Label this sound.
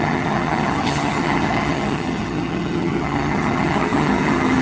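fire truck siren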